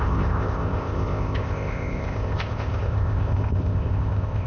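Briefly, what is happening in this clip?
Farm tractor's diesel engine running steadily as it pulls a tine cultivator through dry soil.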